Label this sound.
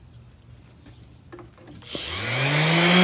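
orbital sander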